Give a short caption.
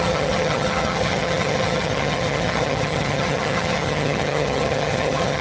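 Yale forklift's engine running steadily while it carries a load of seed-potato sacks.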